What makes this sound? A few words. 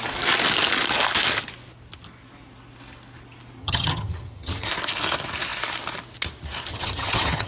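ramen packet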